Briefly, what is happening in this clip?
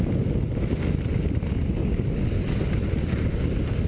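Wind buffeting the microphone of a camera worn by a skier going downhill, over a hiss of skis sliding on packed snow.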